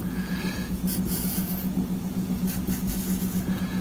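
Wooden graphite pencil scratching on paper in a series of short strokes as lines are drawn, over a faint steady low hum.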